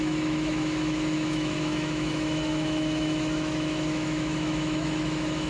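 Engine of a Rosenbauer aerial ladder truck on a Volvo chassis running steadily: an even hum under a steady hiss.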